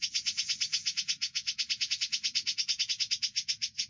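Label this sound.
songbird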